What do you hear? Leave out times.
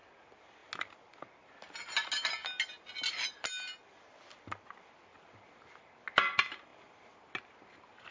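Steel tyre levers clinking and scraping against an alloy wheel rim while prising a 4WD tyre's bead off, in scattered clicks with a few short rattling runs.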